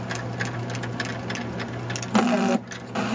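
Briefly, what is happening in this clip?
The Zenith System 3's remote-driven tuning motor running and turning the channel selector, a steady hum with a quick run of clicks as it steps through the channel positions.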